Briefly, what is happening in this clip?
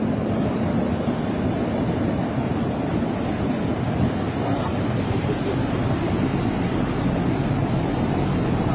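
Steady rushing noise of a muddy huaico torrent.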